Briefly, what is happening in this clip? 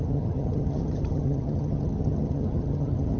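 Car engine idling with a steady low rumble.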